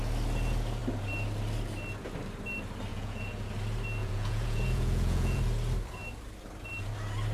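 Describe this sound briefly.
Bulldozer diesel engine running under load.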